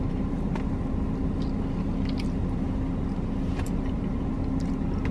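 Steady low rumble and hum inside a parked car with its engine running, with a few faint clicks and taps of a plastic fork against a foam cake container.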